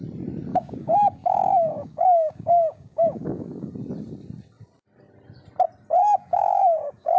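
Spotted dove cooing: two phrases of six short, arched coo notes each, the third note of each phrase drawn out longer, the first phrase starting about half a second in and the second about five and a half seconds in. A low rumbling noise sits under the first phrase.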